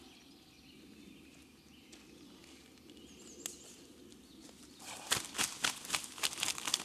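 Footsteps through forest-floor leaf litter, beginning about four and a half seconds in: quick, even steps, about three a second, growing louder as the walker comes closer. Before them only a faint low outdoor background.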